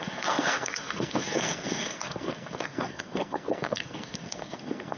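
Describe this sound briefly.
Close-miked eating of chocolate Oreo cake: repeated big bites and chewing, with scattered short clicks and crackles from the cake and crumbs.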